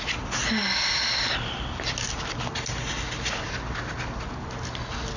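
A person's sigh, a breathy exhale lasting about a second, starting about half a second in, followed by faint ticks and clicks of paper being handled.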